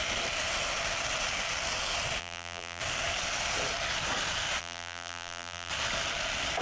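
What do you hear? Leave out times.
Meatballs sizzling steadily in a hot frying pan.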